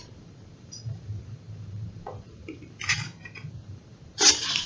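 Paper rustling of a picture book's pages as it is held up and handled, a few soft rustles and then a louder rustle near the end, over a faint low hum.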